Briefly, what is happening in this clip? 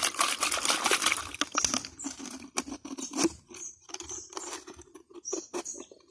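Hands working a plastic bottle fish trap in wet mud and shallow river water.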